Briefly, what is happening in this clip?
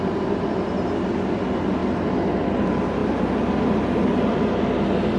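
Combine harvester's diesel engine running steadily, a constant drone with no change in speed.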